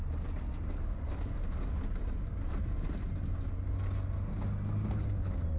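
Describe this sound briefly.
Suzuki Jimny 4x4 driving slowly over a rough road: a steady engine drone that shifts in pitch a few times as the engine speed changes, with occasional knocks and rattles from bumps.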